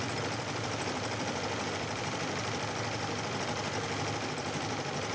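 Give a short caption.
1980s Suzuki DT-25 two-stroke outboard running steadily in a test tank with its cowling off, an engine the owner feels is not running as smoothly as it should.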